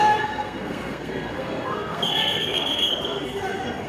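Crowd and coaches shouting in a gym, then a referee's whistle blown once, a steady high tone lasting about a second from about halfway through, the signal to stop the wrestling.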